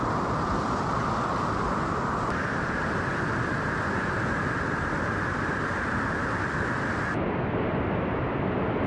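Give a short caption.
Whitewater rapids rushing loudly and steadily around a kayak, with wind buffeting the microphone. A few short thumps come in the later part.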